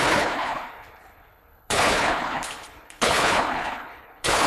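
Four single shots from a Taurus TX22 .22 LR semi-automatic pistol firing standard-velocity rounds, a little over a second apart, each with a short ringing tail.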